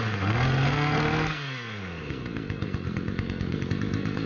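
Maruyama BC20T brush cutter's 20cc two-stroke engine revving up, holding high for about a second, then dropping back to a steady idle.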